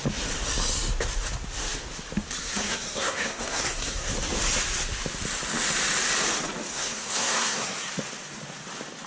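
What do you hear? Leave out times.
Cavers clambering through wet boulders in a cave.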